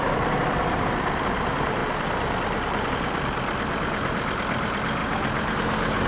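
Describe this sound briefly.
Diesel engines of articulated city buses running as a convoy drives slowly past, a steady drone.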